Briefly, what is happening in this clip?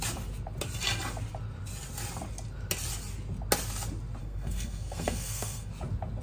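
A wooden spoon stirs and scrapes a dry, crumbly roasted flour and jaggery mix in a large metal pot, with repeated scrapes and an occasional knock of the spoon against the pot. The stirring works the jaggery lumps into the mix.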